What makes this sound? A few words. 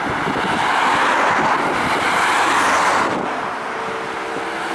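train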